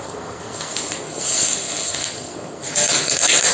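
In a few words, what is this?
pouring salt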